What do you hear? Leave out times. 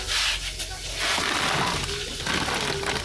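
Plastic courier mailer bags rustling and crinkling as a hand rummages through them, in irregular swells with a few sharp clicks.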